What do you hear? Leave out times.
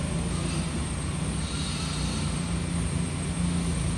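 Scratchboard nib scraping the black coating in short strokes now and then, a faint hiss over a steady low mechanical hum.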